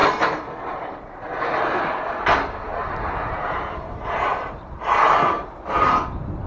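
Steel scaffolding parts being handled: a series of scraping, sliding sounds with a sharp knock near two and a half seconds in, then four swelling scrapes in a rough rhythm.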